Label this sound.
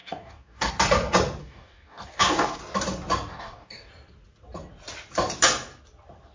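hand tools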